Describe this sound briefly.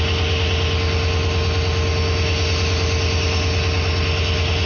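WDP4B diesel locomotive engine running steadily while the train stands.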